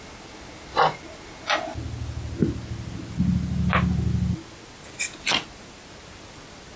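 A few light, sharp clicks and knocks of small workshop parts, a steel ferrule, a wooden chisel handle and a plastic epoxy syringe, being picked up and set down on a wooden tabletop. About six clicks are spread over a few seconds, and a faint low hum runs under the middle of them.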